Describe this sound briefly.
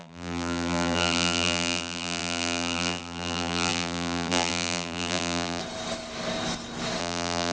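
Motorised core splitter running steadily with a low hum as its carriage travels along the core, razor blades slitting the thick plastic core liner and a piano-wire "cheese wire" cutting the sediment core in half.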